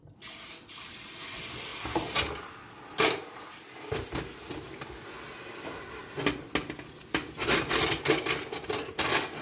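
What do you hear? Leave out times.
Kitchen tap water running and splashing into a sink while gas-stove pan-support grates clatter and knock against a plastic basin as they are rinsed.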